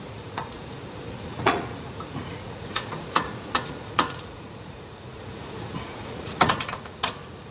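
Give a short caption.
Socket wrench on a long extension tightening the rear wheel bearing hub bolts: scattered sharp metallic clicks and clacks at irregular intervals.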